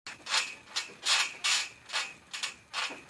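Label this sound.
trampoline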